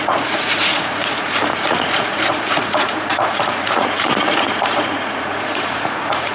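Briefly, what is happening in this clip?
Wire whisk beating donut batter in a bowl: irregular clicks and taps as the whisk strikes the bowl's sides.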